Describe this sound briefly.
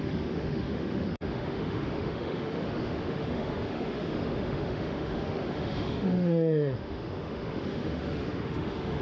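Steady rushing noise of a fast river's water, mixed with wind on the microphone.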